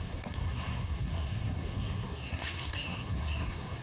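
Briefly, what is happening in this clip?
Shallow muddy water sloshing and splashing in short bursts as a person wades and gropes by hand for fish, over a low steady rumble. A few faint, short high chirps are heard as well.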